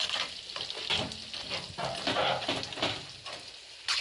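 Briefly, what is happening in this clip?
Food sizzling in a frying pan while a metal utensil scrapes and stirs it, in repeated short strokes.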